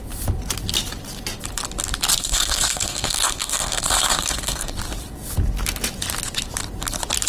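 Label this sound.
card wrapper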